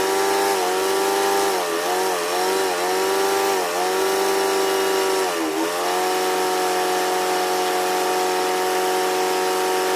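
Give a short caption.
An engine running steadily.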